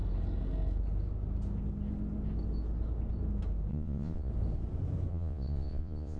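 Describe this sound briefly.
Inside a Hino Blue Ribbon City non-step city bus: the diesel engine and drivetrain rumble low and steady, with a few light clicks and rattles.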